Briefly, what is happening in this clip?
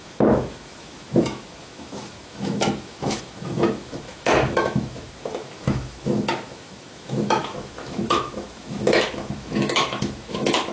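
A glass canning jar with a metal twist-off lid being handled and opened on a table: an irregular run of knocks, clinks and scrapes of glass and metal against each other and the tabletop.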